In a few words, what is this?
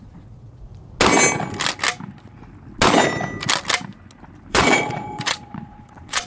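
shotgun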